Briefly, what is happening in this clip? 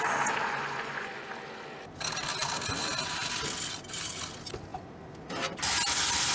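Kitchen water sounds in several short takes: red beans bubbling in a boiling pot.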